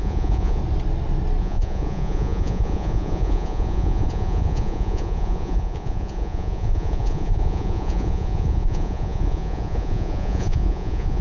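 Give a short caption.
Truck engine pulling steadily, heard from inside the cab as a loud low drone.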